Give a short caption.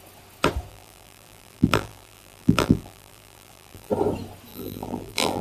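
Sparse, sharp clicks of a computer mouse and keyboard while operating 3D modelling software, about eight isolated clicks spread out.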